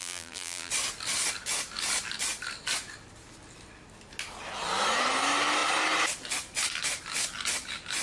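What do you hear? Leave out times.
Aerosol can of primer being shaken.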